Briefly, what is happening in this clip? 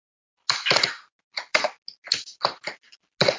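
Typing on a computer keyboard: single keystroke clicks in short, irregular runs with brief pauses between them.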